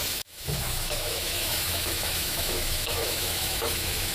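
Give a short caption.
Diced onions frying gently in oil in a nonstick pan, with a faint sizzle and light scrapes and taps from a wooden spatula stirring them.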